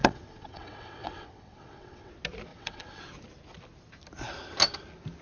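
Light clicks and knocks of composite plastic beehive parts and tools being handled on a table, with one louder knock near the end as a flat hive board is lifted and set against the hive.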